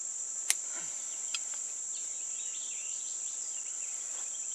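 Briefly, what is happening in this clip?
Steady, high-pitched chorus of insects, with fainter chirps coming and going over it. A few sharp clicks cut through.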